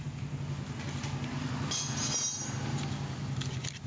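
A steady low mechanical hum, like a motor running in the workshop, with a sharp metallic clink about two seconds in and a few light ticks near the end.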